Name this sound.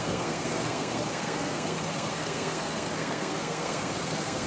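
wok stir-fry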